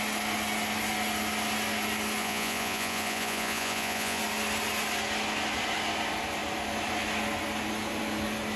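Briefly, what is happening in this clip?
Sawmill machinery running with a steady hum, broken by sharp knocks.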